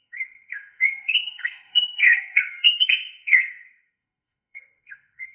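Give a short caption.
Female yellow-vented bulbul singing: two runs of quick, bubbly slurred notes.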